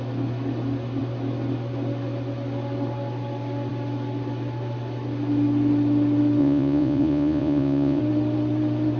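Direct-drive top-load washing machine in its spin cycle, the motor and spinning basket giving a steady hum with a higher whine on top. The whine pulses at first, then about five and a half seconds in it steadies and grows louder.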